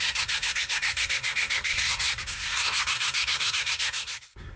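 An abrasive stone rubbed rapidly back and forth on the cast-iron frog of a hand plane, in quick even scraping strokes about eight a second, stopping near the end. The frog face is being flattened so the iron and chip breaker sit flush.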